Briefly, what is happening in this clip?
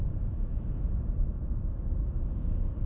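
Cabin sound of an Audi A6 C6's 2.4-litre petrol V6 under way: a steady low engine drone mixed with tyre and road rumble, the engine note shifting a few times.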